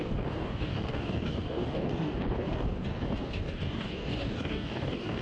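Autorack freight cars rolling past: a steady rumble of steel wheels on rail, with repeated clicks as the wheels pass over rail joints.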